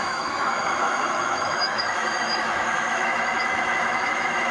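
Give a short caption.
Radio-controlled model wheel loader running over dirt: a steady mechanical whine from its drive and hydraulics.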